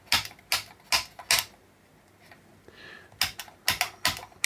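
An 11-position rotary switch clicking through its detents as its knob is turned: four crisp clicks at an even pace, a pause of nearly two seconds, then a quicker run of clicks near the end.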